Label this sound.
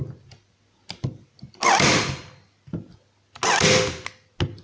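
staple gun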